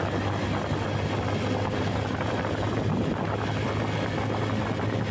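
Bajaj Pulsar LS135's single-cylinder engine running steadily at cruising speed, with wind rushing over the microphone.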